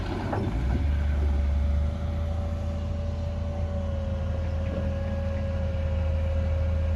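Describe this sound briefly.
Bulldozer's diesel engine running hard and steady, with a thin wavering whine above the engine note and a couple of sharp clanks. The engine sound drops off briefly a few times.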